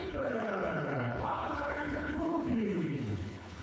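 A man's voice calling out in long drawn-out cries, each sliding down in pitch, as the race finishes.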